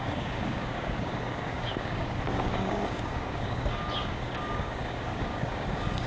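Outdoor ambience: a steady low rumble with a sharp tap about two seconds in, two short faint beeps a little past the middle, and a few brief high chirps.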